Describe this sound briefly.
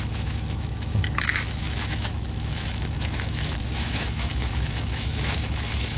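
Thin clear plastic bag crinkling and crackling as hands squeeze a lump of bait dough into it and twist it closed.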